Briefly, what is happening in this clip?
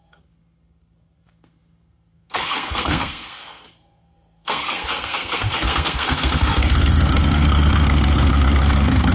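Cold start of a stock-exhaust 2006 Harley-Davidson Electra Glide's V-twin.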